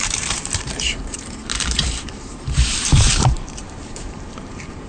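Scissors snipping at a foil trading-card pack, with the wrapper crinkling and rustling in several short spells, the loudest about two and a half seconds in.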